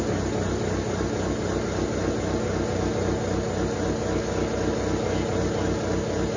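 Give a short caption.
RMT TGB14 CNC pipe-threading machine running, its rotating tool head machining the flanged end of a stationary ductile iron pipe.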